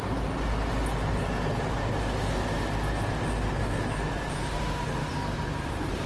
普忠路, Zhongli Dist., Taoyuan City - Next to the tracks
Next to the tracks, wind, Traffic sound, The train runs through, Zoom H2n MS+XY